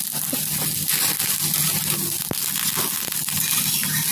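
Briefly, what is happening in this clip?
Small whole fish sizzling on a wire grill over hot charcoal, a steady hiss.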